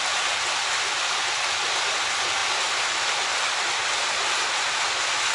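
A small waterfall's falling water making a steady, even rushing hiss that does not change.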